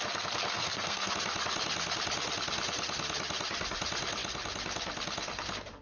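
Airsoft gun firing one long, rapid, continuous burst of BBs, the shots coming too fast to count, stopping abruptly about six seconds in.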